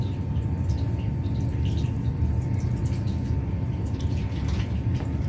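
Turkish Van cat licking its paw to wash its face: small, irregular wet tongue clicks, close up, over a steady low rumble.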